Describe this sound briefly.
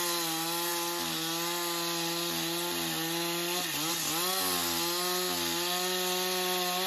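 Sawmill saw cutting timber.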